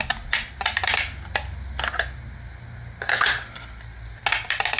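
Reiff F5 belt knife rattling in its Kydex sheath as it is shaken, in irregular clusters of sharp plastic clicks: the sheath's light retention lets the blade knock about inside.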